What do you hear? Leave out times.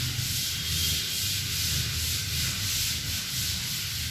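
Chalkboard duster rubbing across a chalkboard, wiping off chalk in repeated back-and-forth strokes; faint and scratchy.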